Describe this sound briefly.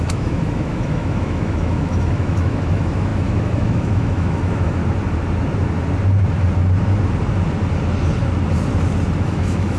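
Steady drone of a moving car's engine and tyres on the road, heard from inside the cabin.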